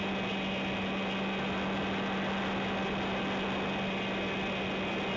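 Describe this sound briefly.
Electric motor and propeller of an FPV model aircraft, picked up by its onboard wing camera: a loud, steady drone with a strong low hum at an unchanging pitch over a constant rush of air noise.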